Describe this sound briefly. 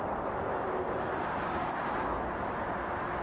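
Dual-carriageway traffic with lorries and cars passing: a continuous rush of tyre and engine noise that swells several times as vehicles go by close.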